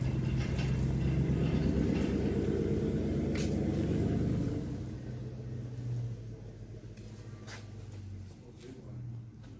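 A motor vehicle engine running steadily for about five seconds, then the sound drops away to a quieter background with a few faint clicks.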